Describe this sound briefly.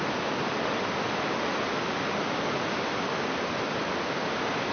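Steady rush of ocean surf.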